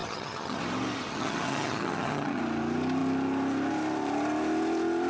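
Formula Offroad buggy's engine running hard, its pitch climbing steadily from about two seconds in, then dropping just before the end.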